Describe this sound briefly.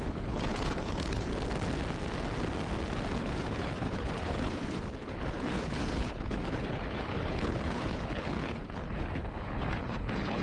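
Airflow rushing over the microphone of a GoPro camera riding on a flying FX-79 Buffalo flying-wing model plane: loud, steady wind noise that gusts and flutters. A faint, thin whine from the plane's motor sits underneath.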